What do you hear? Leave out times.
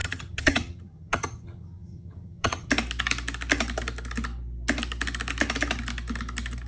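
Fast typing on the mechanical keyboard of a FreeWrite Smart Typewriter (3rd generation).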